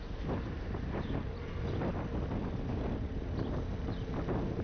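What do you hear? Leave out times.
Wind buffeting the microphone of a camera riding along on a moving bicycle: a loud, steady, low rushing noise.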